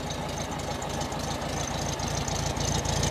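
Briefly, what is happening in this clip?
1957 VW Beetle's air-cooled 1600 single-port flat-four idling steadily.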